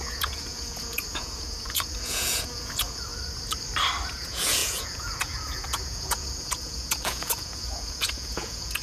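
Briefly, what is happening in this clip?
Steady high-pitched drone of insects in tropical rainforest, with frequent irregular sharp clicks and a handful of short rustling or scraping noises.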